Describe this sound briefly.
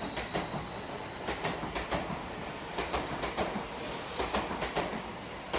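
Seibu Railway 30000 series eight-car electric train (set 38115F) pulling out along the platform. The traction motors' whine rises steadily in pitch as it accelerates, over wheels clicking on the rail joints.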